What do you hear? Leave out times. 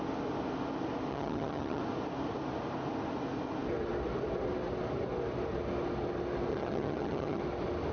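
Steady in-flight noise on the flight deck of a CC-150T Polaris jet tanker: the rush of air and engine hum. The noise changes character abruptly several times, with a steady low hum tone through the later part.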